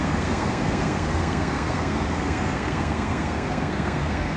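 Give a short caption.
Ocean surf breaking on the shore below, heard from high above as a steady, even wash with no single wave standing out.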